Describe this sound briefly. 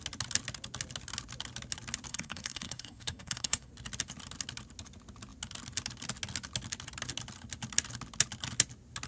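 Fast, continuous typing on a Solidtek ACK-260UA computer keyboard.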